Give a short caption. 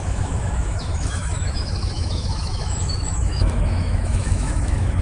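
Pondside outdoor ambience.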